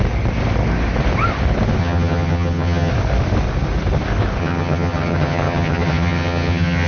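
Wind buffeting the microphone of a moving car, over engine and road noise. Near the end a steady engine hum grows louder.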